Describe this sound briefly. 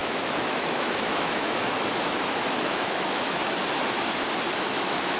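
Firehole River cascade: whitewater pouring over and around rocks in a loud, steady rush of water.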